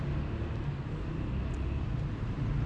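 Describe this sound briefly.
Steady street traffic, cars passing with a continuous low rumble.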